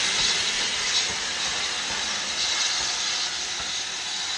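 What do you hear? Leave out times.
BR Standard Class 4MT 2-6-4 tank locomotive passing close by with loud steam hissing, and a few sharp clicks from its wheels on the rails. The hiss builds as the engine approaches, is loudest as it goes past and eases as it moves away.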